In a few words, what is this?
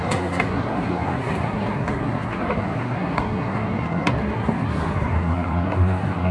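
background noise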